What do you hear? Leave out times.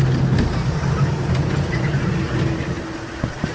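Kiddie train running along its narrow track, heard from aboard.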